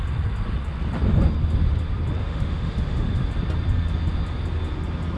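Steady low wind rumble buffeting the microphone, with rolling noise from an electric bicycle being ridden.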